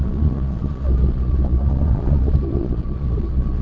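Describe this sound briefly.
Airflow rushing over the microphone of a hang glider in soaring flight: a steady, heavy low rumble of wind noise, with a faint steady tone above it.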